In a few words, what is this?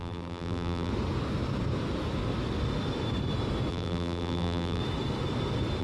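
waterfall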